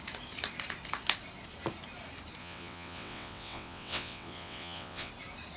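Sleeved trading cards being handled and laid on a playmat: about ten light, irregular clicks and taps over a faint room hiss.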